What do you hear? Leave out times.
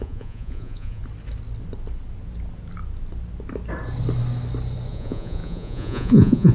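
A man chewing a mouthful of chunky canned soup with meat pieces and vegetables, close to the microphone.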